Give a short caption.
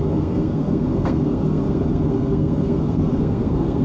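Cabin noise of a Boeing 737-500 taxiing: its CFM56-3 turbofan engines running at low taxi thrust, a steady rumble with a low hum, heard through the cabin window. A few faint ticks sound over it.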